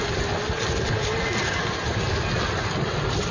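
Wind buffeting the microphone in an irregular low rumble, over street background with a vehicle engine running.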